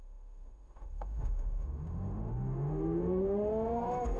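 2022 Subaru BRZ's 2.4-litre flat-four heard from inside the cabin, launching from a standstill for a 0-60 run. The engine note jumps about a second in, then climbs steadily in pitch through first gear and drops sharply near the end at the shift into second. Just before the shift comes a few short high beeps from the rev buzzer.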